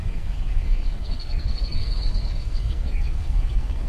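Wind rumbling on the microphone in an open field, with birds calling in short up-and-down chirps. A rapid high trill starts about a second in and lasts about a second and a half.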